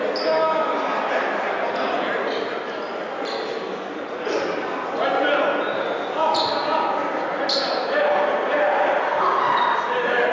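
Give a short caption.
Many voices talking at once in an echoing gymnasium.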